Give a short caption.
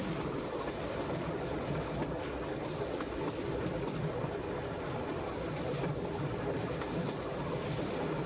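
Diesel train running at speed, heard from the cab: steady running noise with wheels clicking over rail joints.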